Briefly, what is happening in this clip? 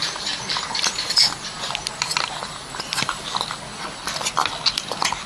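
Baby monkey slurping and lapping milk from a dish with its mouth: a run of small irregular clicks and smacks.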